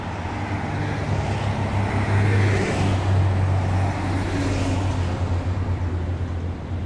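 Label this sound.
engine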